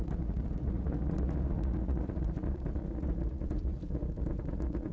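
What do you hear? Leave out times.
Falcon Heavy's 27 Merlin engines firing during ascent: a steady low rumble with faint crackling.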